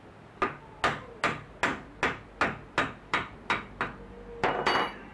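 Hammer striking a chisel set into an electric motor's stator, cutting out the old copper windings: about ten sharp, evenly paced metal blows, about two and a half a second. Near the end comes one louder metal clang that rings on briefly before the blows stop.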